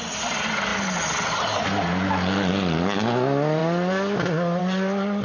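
Rally car engine slowing into a tight bend, the revs falling about two and a half seconds in, then accelerating hard away with the revs climbing and a quick upshift about a second later.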